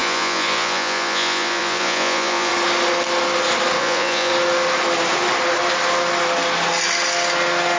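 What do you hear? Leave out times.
Lyndex Bigro baler running while compressing cans into a bale: a steady machine hum with several held tones that come and go, over continuous crackling and clanking of the cans being crushed.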